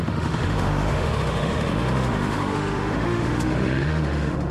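Off-road dirt bike engine running hard, its pitch rising and falling repeatedly as the throttle is worked.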